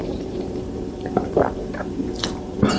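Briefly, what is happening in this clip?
A man taking a swig of beer from a glass and swallowing.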